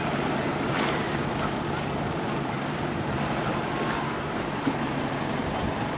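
Steady sea noise: waves washing against the rocks and wind, with a low steady hum underneath.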